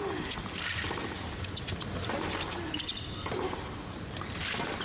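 Tennis stadium crowd murmuring between points, with scattered clicks and a few spectators calling out.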